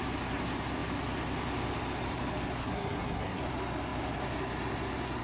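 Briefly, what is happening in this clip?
Diesel engine of a custom-built tracked rice combine harvester running steadily and loudly.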